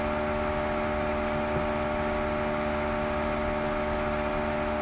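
Steady background hum and hiss with several fixed tones, unchanging throughout: the poor-quality noise of the recording itself, with no other sound over it.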